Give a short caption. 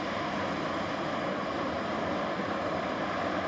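Boeing 757-200 airliner on final approach, its two turbofan engines giving a steady rumbling roar with a faint whine that grows slowly louder as the aircraft comes nearer.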